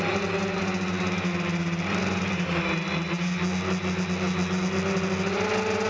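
DJI Phantom quadcopter's motors and propellers buzzing steadily in flight, heard from the camera on board. The pitch shifts slightly with throttle, rising about five and a half seconds in and dropping back near the end.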